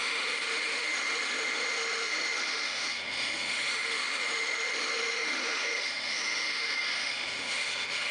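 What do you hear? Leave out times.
Wood lathe spinning a wooden spindle blank while a hand-held turning tool cuts into it.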